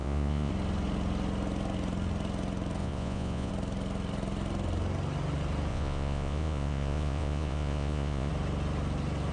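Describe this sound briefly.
Mokai motorized kayak's small gasoline engine running steadily under way, its pitch stepping up and down a few times with the throttle.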